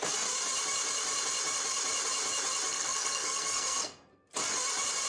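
Gravely 817 garden tractor's engine being cranked by its electric starter, loud and steady, in a long run of about four seconds, a brief pause, then a second run. The engine turns over but does not catch and fire.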